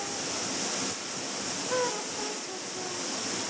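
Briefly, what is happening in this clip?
Steady rushing noise of a moving cruise ship's churning wake, mixed with wind.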